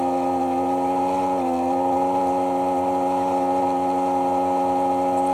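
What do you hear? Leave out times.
Sea-Doo personal watercraft engine running steadily under way.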